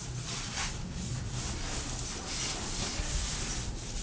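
Irregular scraping and rubbing against the rough masonry of an opened wall crack, worked by hand.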